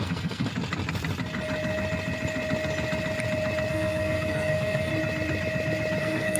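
Small fishing boat's engine idling faintly, a rapid low chugging, with a steady high whine coming in about one and a half seconds in.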